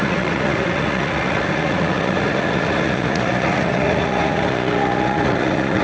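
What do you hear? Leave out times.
A steady low droning hum with several held higher tones above it.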